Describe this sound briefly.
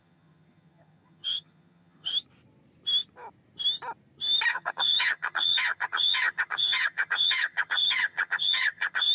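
Grey francolin calling.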